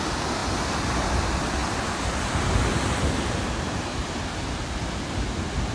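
Waves breaking and washing in choppy, whitecapped surf: a steady rush of noise, with wind rumbling on the microphone.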